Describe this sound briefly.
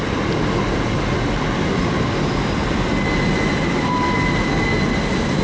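A train running on the line, a steady rumble with faint high thin tones from the train coming and going over it.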